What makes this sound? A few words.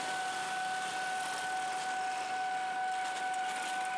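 level crossing alarm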